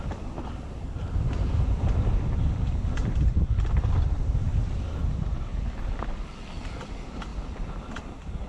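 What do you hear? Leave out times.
Mountain bike descending a rough dirt trail, heard from a helmet-mounted camera: heavy wind buffeting the microphone and tyres rolling over dirt, with frequent knocks and rattles from the bike over bumps. The rush swells louder on the faster stretches.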